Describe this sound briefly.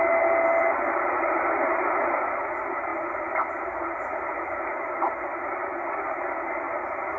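Shortwave receiver static from a Tecsun H-501X in upper sideband mode, tuned step by step up through the 13 MHz utility band: a steady hiss with no clear signal.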